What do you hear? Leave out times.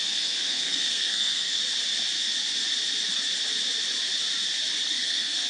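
Steady high-pitched insect chorus, one unbroken drone.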